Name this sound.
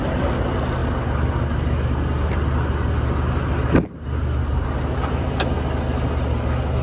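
truck engine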